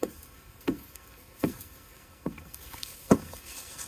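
Footsteps on a wooden boardwalk: hollow knocks on the planks about one step every 0.8 seconds. The steps grow louder as the walker comes close and passes, loudest a little over three seconds in.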